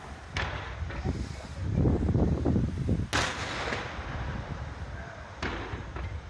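Aerial firework shells bursting: three sharp bangs, the loudest about three and a half seconds in, with a deep rumble of bursts just before it.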